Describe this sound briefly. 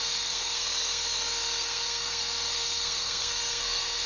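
Electric motor and propeller whine of a small RC aircraft in hover, picked up close by its onboard camera's microphone. It is a loud, steady whine whose pitch holds nearly constant.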